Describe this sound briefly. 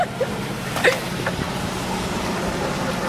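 Tractor engine running steadily at low revs.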